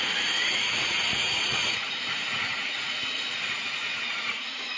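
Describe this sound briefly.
Handheld wet diamond core drill with a water feed boring through a wall.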